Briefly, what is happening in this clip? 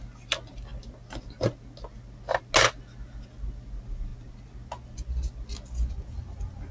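Irregular faint taps and clicks of a small piece of wallpaper and a plastic bone folder being handled and pressed on a scoring board while folding.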